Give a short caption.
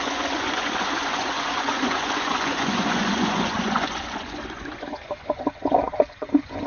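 Restored 1930s 2-gallon cast-iron high-level cistern flushed by its pull chain.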